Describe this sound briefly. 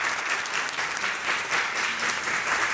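Lecture-hall audience applauding.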